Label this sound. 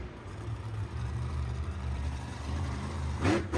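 monster truck engine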